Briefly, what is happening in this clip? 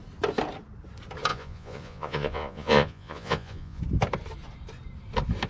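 Hands working in a pickup's engine bay: a string of irregular clicks, knocks and scrapes as black plastic parts are handled and fitted.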